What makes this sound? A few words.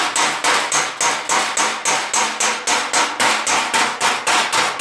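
hammer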